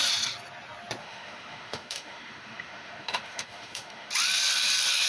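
Electric screwdriver backing out graphics-card backplate screws. It runs briefly at the start, then stops for a few light clicks, and starts again with a rising whine about four seconds in, running on steadily.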